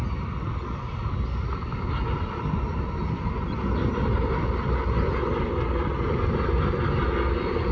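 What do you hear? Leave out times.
Helicopter flying in to land.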